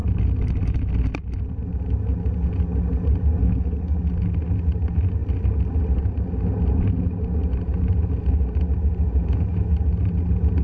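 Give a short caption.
Honda scooter's engine running steadily while riding along, with low rumble from wind and road on a microphone mounted on the scooter.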